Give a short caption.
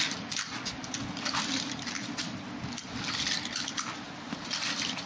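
Aluminium front-wheeled walker rattling as it is pushed along concrete, its wheels rolling and tennis-ball glides scraping, with shuffling footsteps. The clicks and scrapes come irregularly and often.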